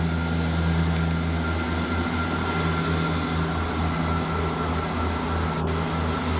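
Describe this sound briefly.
Class 158 diesel multiple unit moving out past the platform.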